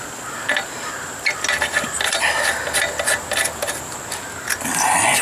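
Light metallic clicks and clinks of a spark plug and plug wrench being handled as the plug is threaded back into an old rusty engine's cylinder head, with a short louder rasp about four and a half seconds in.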